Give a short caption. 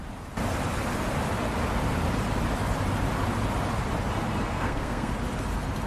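Steady roadside traffic noise.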